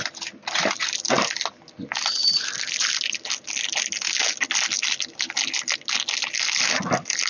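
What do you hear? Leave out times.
Clear plastic wrapper around a stack of trading cards crinkling as it is worked open by hand.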